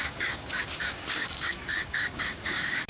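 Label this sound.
spray paint can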